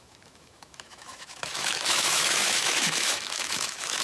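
Paper wrapper around a burrito crinkling and rustling as it is handled, starting about one and a half seconds in.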